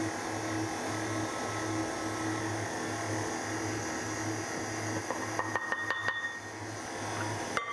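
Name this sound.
stand mixer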